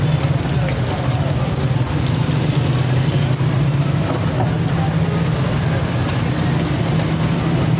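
Steady street noise with a strong low hum, like engines and traffic, running evenly throughout, with a few faint high tones in the second half.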